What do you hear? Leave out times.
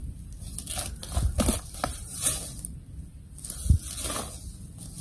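Dry fallen leaves and twigs crackling and rustling underfoot in scattered, irregular bursts.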